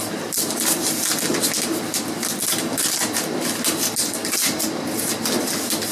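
1988 Fleer baseball cards being handled and flipped through by hand: irregular crisp clicks and rustles of stiff cardboard, about two a second.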